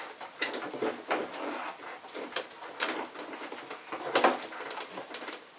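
Irregular clicks, clunks and rattles from the wearable suit's metal frame and knee-joint latches as the wearer shifts in it and works the latches to get out.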